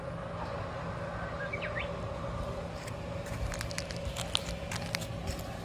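Steady low outdoor background rumble, with a run of small sharp clicks and ticks in the second half as the handheld camera is moved about.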